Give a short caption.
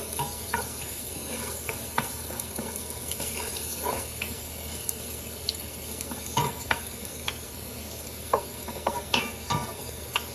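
Sliced garlic sizzling in hot oil in a nonstick pot while a wooden spoon stirs and scrapes, with scattered light taps of the spoon on the pot.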